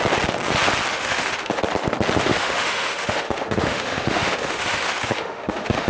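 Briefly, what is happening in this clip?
Many fireworks and firecrackers going off at once.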